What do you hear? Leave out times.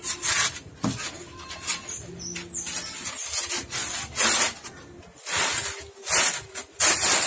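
Styrofoam sheet rubbing and scraping against the plywood floor and foam-lined sides of a wooden tub as it is bent and pressed into place by hand, in irregular strokes of varying loudness.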